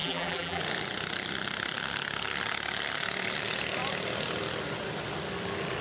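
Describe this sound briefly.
Go-kart engines running as karts lap the circuit: a steady engine drone.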